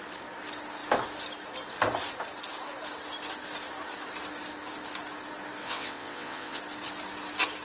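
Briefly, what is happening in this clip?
Large metal lathe taking a heavy cut on a steel workpiece: steady machine running noise with a low hum, and sharp clinks of curled hot chips breaking off and falling now and then.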